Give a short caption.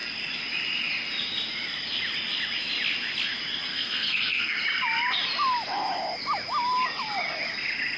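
Tropical forest ambience: many birds chirping and trilling over a steady high insect hum.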